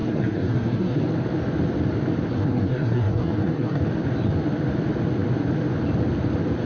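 Steady low background noise with no distinct events, a constant hum-like hiss such as room or fan noise picked up by the microphone.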